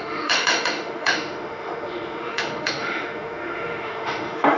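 Short sharp clicks and knocks of a plastic bowl tapping against a stainless steel bowl as flour is tipped and shaken out of it: a quick run of taps in the first second or so, a couple more about two and a half seconds in, then a louder knock near the end.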